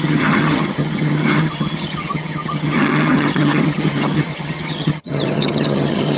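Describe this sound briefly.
Close handling noise from a spinning rod and reel: a few light clicks as the reel is wound.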